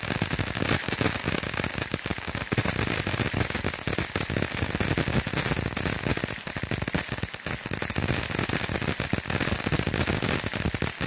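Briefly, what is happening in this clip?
Phantom Fireworks Firecracker Fountain, a ground fountain, spraying with a steady hiss and light crackle.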